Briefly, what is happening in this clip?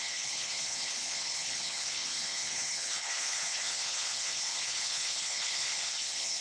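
Vertical band saw running and cutting mango wood beams.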